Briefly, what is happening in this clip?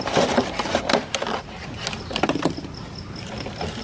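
Clear plastic clamshell container crackling as it is handled and opened, with many sharp clicks and taps as hard, crunchy cookies are taken out and set down on a wooden tabletop.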